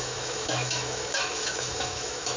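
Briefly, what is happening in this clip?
Diced peppers and onion sizzling in oil in a stainless steel pot while a metal spoon stirs them, with a steady hiss and a few sharp clinks and scrapes of the spoon against the pot.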